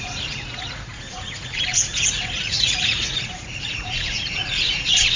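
A flock of budgerigars chattering: a dense run of fast, high chirps and warbles, with a few louder sharp calls about one and a half seconds in and again near the end.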